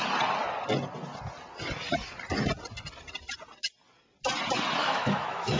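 Glock pistol shots fired in quick succession, in two groups: one near the start and one about four and a half seconds in. Each group of shots is sharp and trails a long echo.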